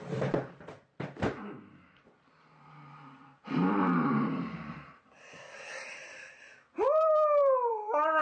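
A man laughing and hollering in excitement, with two sharp hits in the first two seconds. It ends in a long, loud howl near the end whose pitch rises and then falls.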